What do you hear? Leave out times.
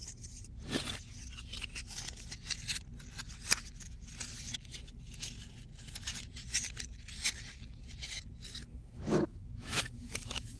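CubicFun foam-board 3D puzzle pieces being handled and fitted together: frequent small clicks, creaks and scrapes as tabs are pushed into slots, with a few louder knocks.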